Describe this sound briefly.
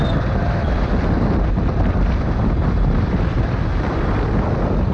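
Riding a Yamaha R15 V3 motorcycle at about 60 km/h, heard from the rider's camera: a steady rush of wind over the microphone with the single-cylinder engine running underneath.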